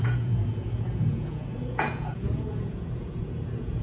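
Café dishware clinking: a couple of light clicks at the start and one sharp clink of a cup or dish about two seconds in, over a steady low hum.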